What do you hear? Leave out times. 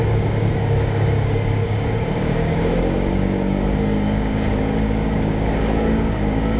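Polaris General XP 1000's parallel-twin engine pulling the side-by-side along, its pitch climbing and falling several times as the throttle is opened and eased.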